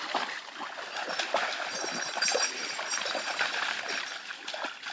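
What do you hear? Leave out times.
Two Barbado da Terceira dogs wading and splashing through a shallow stream, water sloshing and splattering around their legs.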